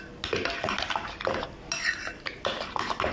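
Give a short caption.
A utensil stirring thick crème fraîche and garlic mixture in a glass bowl, with irregular taps and short clinks against the glass.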